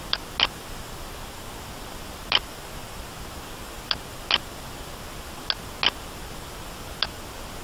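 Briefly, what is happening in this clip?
Computer mouse button clicking: nine sharp clicks spread through the stretch, several in quick pairs, over a faint steady hiss.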